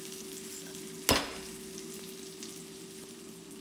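A single sharp clack about a second in, as a metal spatula is set down on a wooden cutting board, over a steady hiss and low hum.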